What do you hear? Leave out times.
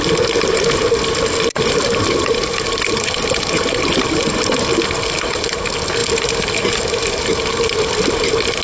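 Underwater sound picked up by a submerged camera over a coral reef: a steady rushing water noise, sprinkled with many small clicks.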